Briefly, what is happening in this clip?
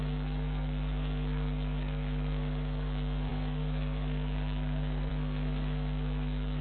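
Steady electrical hum with a stack of overtones, over a constant even hiss, unchanging throughout.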